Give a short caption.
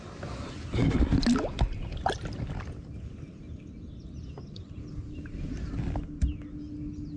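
Water splashing as a largemouth bass is lowered into the lake by hand and released.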